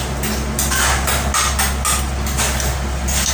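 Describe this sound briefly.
Cooked crab shell being cracked apart by hand and teeth while eating: a run of sharp crackles and clicks.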